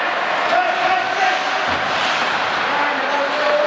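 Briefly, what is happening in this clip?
Ice hockey game in an echoing indoor rink: players' indistinct voices and shouts, with scattered knocks of sticks and puck on the ice and boards.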